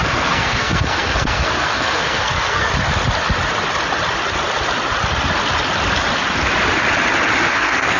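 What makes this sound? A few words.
river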